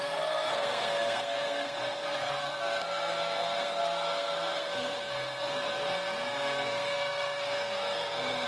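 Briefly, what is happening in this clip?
Homebuilt CNC router v-carving pine: the router spindle runs steadily with a constant high whine while the stepper motors hum in lower tones that keep shifting in pitch as the axes move.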